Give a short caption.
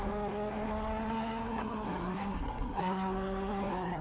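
Honda Civic rally car's engine heard from inside the cabin, driven hard on a rally stage: its pitch climbs steadily through each gear and drops sharply at each upshift, several times over, with brief dips and recoveries where the driver lifts or changes down for corners.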